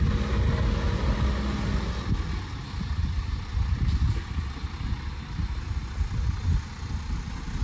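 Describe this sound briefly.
Diesel engine of heavy earthmoving machinery running.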